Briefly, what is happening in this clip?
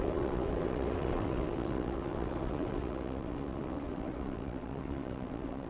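Coyote 5.0 V8 engine of a 1975 Ford F250 heard from inside the cab, first pulling away at low revs.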